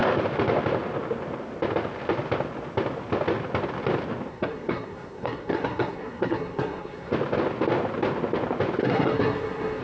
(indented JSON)
{
  "title": "Poznan, balcony - district holiday",
  "date": "2014-06-28 22:43:00",
  "description": "fireworks crowning the annual festival of the Piatkowo district. the blast echo off a dozen or so tall apartment buildings made of concrete slabs making a beautiful reverberation over the entire area. lots of room to spared, lush decays.",
  "latitude": "52.46",
  "longitude": "16.90",
  "timezone": "Europe/Warsaw"
}